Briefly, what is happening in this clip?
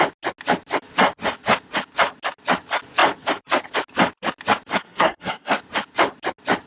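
Pencil hatching on drawing paper.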